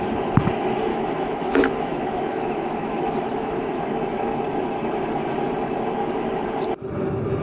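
Sparse clicks and light taps from hands working on a pump motor held in a bench vise, with one sharp click about half a second in, over steady workshop background noise that changes abruptly near the end.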